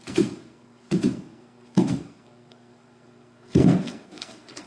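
A series of dull thumps: four loud ones, roughly a second apart, then a few softer ones near the end.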